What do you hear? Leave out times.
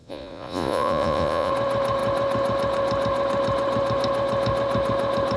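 Juki 2010 sewing machine stitching along a curved quilting ruler with a ruler foot.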